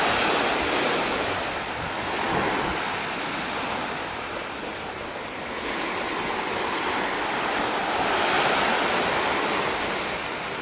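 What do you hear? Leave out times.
Sea waves washing in and breaking.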